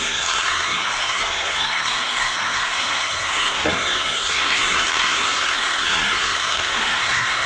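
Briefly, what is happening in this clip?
Handheld electric clippers running steadily as they cut through the long hair of a cow's tail switch.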